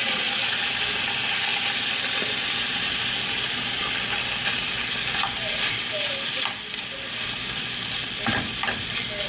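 Corned beef hash sizzling in a hot nonstick frying pan as a metal utensil stirs and scrapes it. A few sharp clicks of the utensil against the pan or can come in the second half.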